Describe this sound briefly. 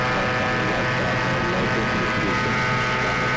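Two-stroke aircraft engine of a Buccaneer II ultralight running steadily in flight, a loud drone made of many steady tones. It is picked up through the headset and radio microphone, which has no noise cancelling set.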